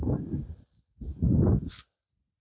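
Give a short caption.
Gusts of wind buffeting the microphone in irregular low rumbling bursts.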